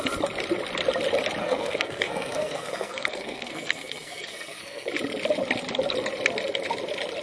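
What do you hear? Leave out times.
Underwater sound around scuba divers: a steady muffled rush of water with bubbling from the divers' exhaled air.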